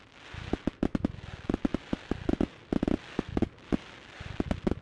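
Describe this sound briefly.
Fireworks finale barrage.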